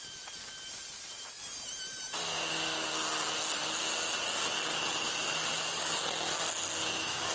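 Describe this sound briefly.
Ryobi 40V Expandit battery string trimmer running, its line cutting a bed edge through grass and soil.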